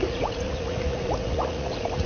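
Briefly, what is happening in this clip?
Outdoor bush ambience.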